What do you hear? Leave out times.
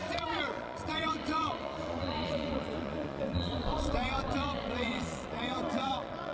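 Several people talking and calling out in a large, echoing sports hall, with scattered sharp thuds.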